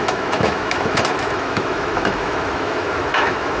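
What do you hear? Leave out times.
Irregular metal clanks and knocks as a steel steering rack is lifted and fitted into a go-kart frame, over a steady background hum.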